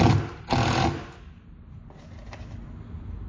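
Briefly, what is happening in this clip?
Makita cordless impact driver driving screws into a metal drawer slide rail on a cabinet panel.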